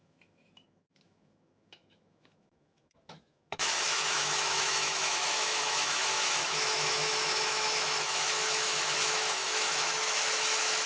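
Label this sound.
angle grinder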